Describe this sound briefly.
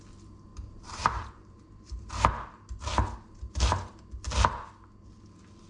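Chef's knife chopping an onion on a wooden cutting board: sharp single strikes of the blade on the board in short runs of a few strokes with pauses between.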